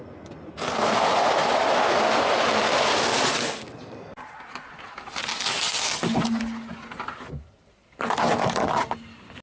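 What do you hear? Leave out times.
A car tyre rolling over and crushing things on asphalt, among them a pile of cheese balls and a leek.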